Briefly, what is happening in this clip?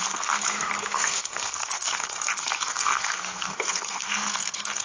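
Hands squishing and pressing fluffy blue slime, giving a dense run of crackles and small pops as trapped air bursts.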